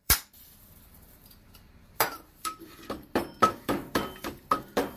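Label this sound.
hammer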